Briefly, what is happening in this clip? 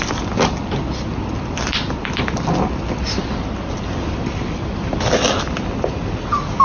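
Small dog playing with a ball on concrete: scattered clicks and scuffs.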